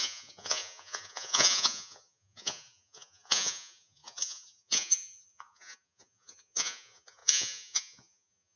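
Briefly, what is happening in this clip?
A resin scale model of a Honda Civic Type R being crushed under a sneaker on a concrete floor, brittle resin cracking and crunching.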